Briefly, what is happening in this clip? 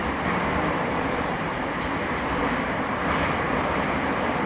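Bucharest Metro M2 train running through a tunnel between stations, heard from inside the carriage: a steady rumble of wheels on rails.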